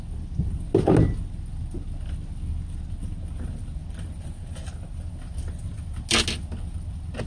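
A few sharp knocks and clunks of cooking things being handled: two close together about a second in, another near the end, over a low steady rumble.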